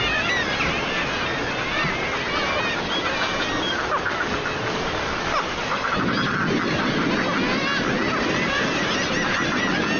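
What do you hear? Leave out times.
A seabird colony calling: many birds at once, their calls overlapping, over a steady wash of wind and surf.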